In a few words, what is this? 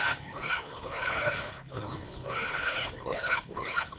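pig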